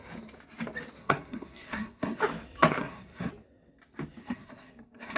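Plastic mixing drum of a Tonka cement mixer toy truck being turned by its small hand lever, giving irregular plastic clicks and knocks.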